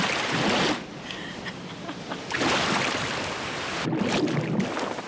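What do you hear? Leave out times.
Ocean surf washing onto a beach in two rushing swells.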